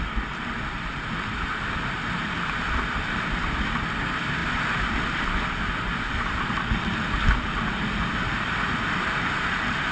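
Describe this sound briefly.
Mountain bike riding down a dirt singletrack, heard through a GoPro Hero2's microphone: a steady rush of wind and tyre noise with a low rumble, and now and then a knock or rattle from a bump in the trail.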